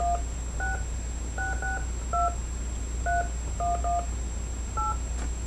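Touch-tone telephone keypad dialing a number: ten short two-tone beeps at an uneven pace.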